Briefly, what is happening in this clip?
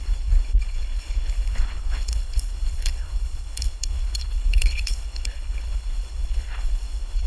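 Helmet-camera sound of a lead climb: a steady low rumble on the microphone.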